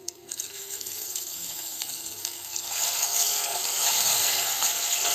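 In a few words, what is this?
sizzling rice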